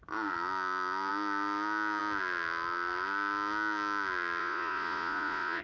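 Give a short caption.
Water buffalo mooing.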